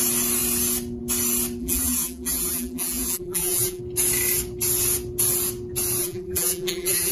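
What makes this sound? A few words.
spray can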